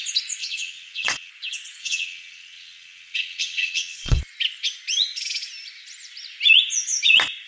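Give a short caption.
Small birds chirping and trilling continuously, a bright birdsong ambience.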